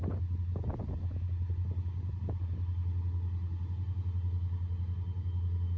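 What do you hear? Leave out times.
Kansas City Southern diesel locomotives rumbling as they move a string of covered hopper cars.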